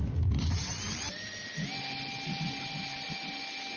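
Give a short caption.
Electric drill running a twist bit into a brass fitting.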